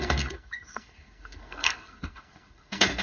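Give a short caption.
Felt-tip marker strokes on a sheet of paper: a few short scratchy rustles.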